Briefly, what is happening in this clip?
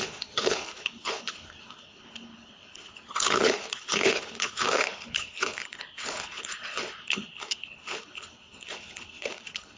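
A person chewing crisp food close to the microphone, with crunchy bites and chewing.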